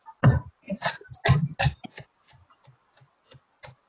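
Chef's knife chopping kale and collard stalks on a cutting board: four sharper strikes in the first two seconds, then a run of lighter, quicker taps.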